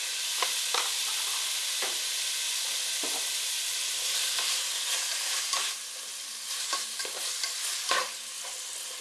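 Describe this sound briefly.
Sliced beef sizzling in hot oil in a pot.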